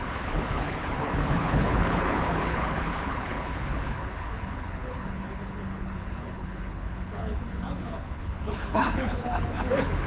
Another tunnel during soundwalk